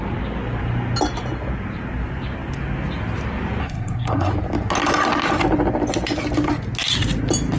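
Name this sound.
water tap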